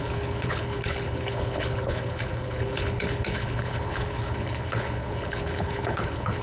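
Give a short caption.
Beef slices in a thick soy-based sauce bubbling and sizzling in a nonstick pan, with many small pops throughout, while a wooden spatula stirs and scrapes through it.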